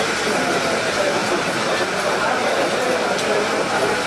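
Loud, steady babble of many people talking at once in a crowd, with no single voice standing out.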